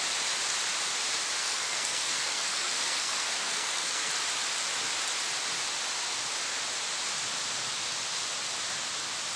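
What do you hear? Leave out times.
Steady rainfall, an even hiss.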